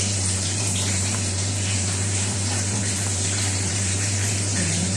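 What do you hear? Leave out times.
A knife slicing strawberries on a plastic cutting board.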